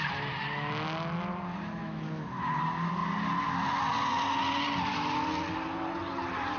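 Drift cars sliding on track: engines revving up and down, with tyre squeal and skidding that peaks in the middle.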